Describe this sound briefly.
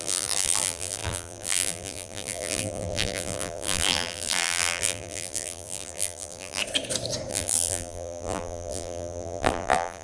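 Small plastic compartment cases clicking open and shut and plastic sequins and charms rattling as they are tipped out onto slime. It comes as an irregular string of sharp clicks, snaps and crackles with short pauses between.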